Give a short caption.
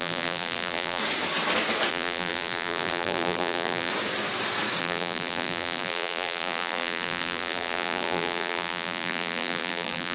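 Hornby OO gauge model trains running round the track, a steady rattling clatter of wheels on the rails with small motors running.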